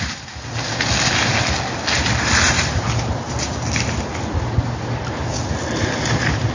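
Wind noise rumbling on the microphone, with faint rustling and crackling of dry undergrowth.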